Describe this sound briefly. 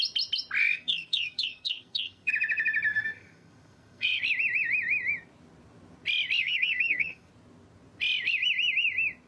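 Caged pied myna singing loudly in repeated phrases. It opens with quick sweeping notes.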